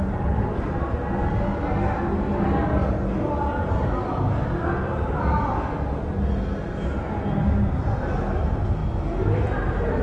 berlin, friedelstraße: vor bar - the city, the country & me: in front of a bar
the city, the country & me: september 10, 2011